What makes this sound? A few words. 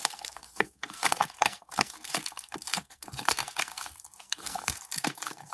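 plastic packaging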